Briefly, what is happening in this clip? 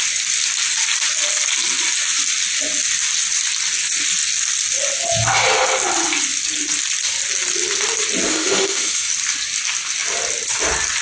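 Rava-coated small fish shallow-frying in hot oil on a flat pan, a steady high sizzle that starts as the first piece goes down and keeps up as more are added. A few soft knocks sound through it.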